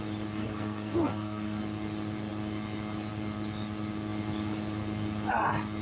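A steady electrical hum of several even tones, over which a man strains at lifting a heavy buried tractor roller: a faint grunt of effort about a second in and a louder one about five seconds in.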